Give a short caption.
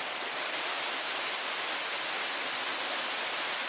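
Steady rush of falling water from a waterfall. The hiss brightens and dulls abruptly a few times.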